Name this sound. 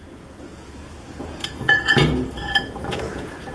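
utensil on glass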